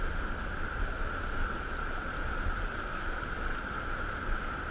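Steady hiss of running river water, with a faint low rumble underneath.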